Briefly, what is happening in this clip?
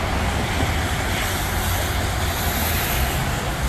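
Street traffic on wet pavement: cars passing with tyre hiss over a steady low rumble.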